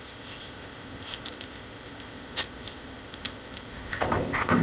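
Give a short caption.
Screwdriver driving a screw into the washing machine's plastic water-valve mounting.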